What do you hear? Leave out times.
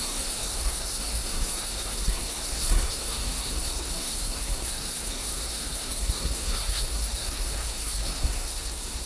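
Steady low rumble and hiss on the microphone of a camera carried along a forest path, with a few soft thumps of footsteps.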